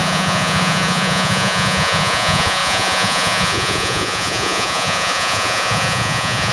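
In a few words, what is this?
tractor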